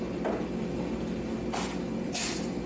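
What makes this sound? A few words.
room tone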